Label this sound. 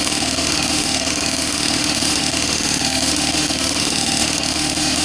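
motorcycle engine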